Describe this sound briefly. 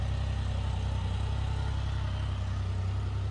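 Triumph Rocket 3R's 2,458 cc inline-three engine idling steadily, a deep, even hum with no revs.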